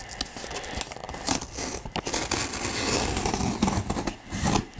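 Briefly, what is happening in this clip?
Pen-style craft knife slitting the packing tape along a cardboard box seam: a steady scraping and crackle of blade on tape and cardboard, broken by several sharp knocks as the box is handled.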